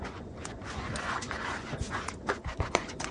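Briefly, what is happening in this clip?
Plastic epoxy spreader scraping across a wet epoxy pour on an end-grain cutting board: faint, irregular scraping with scattered light clicks.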